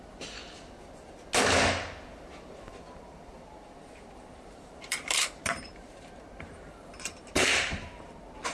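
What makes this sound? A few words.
rifle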